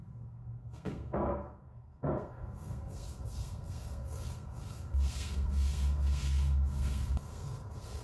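Two knocks about a second apart as a wooden board is set down, then a foam brush rubbing wood stain onto a raw spruce board in quick back-and-forth strokes, about three a second.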